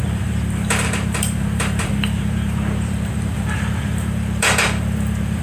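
Eating by hand from a plate of fried noodles, rice and fish: a few short, soft clicks and smacks in the first half and a sharper one about three-quarters through, over a steady low hum.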